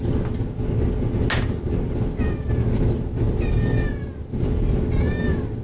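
A cat meowing three times, each call falling in pitch. A single sharp click about a second in is the loudest sound.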